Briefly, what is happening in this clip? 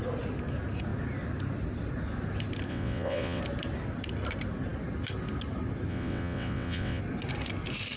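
A few sharp, scattered clicks and taps from a small die-cast metal toy pickup truck being turned over in the fingers, over a faint steady outdoor background hiss.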